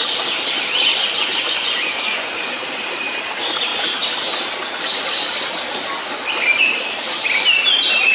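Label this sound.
birds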